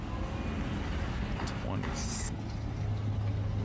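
City street traffic noise: a steady low hum of vehicle engines with a hiss of road noise, a short sharper hiss about two seconds in, and faint passing voices.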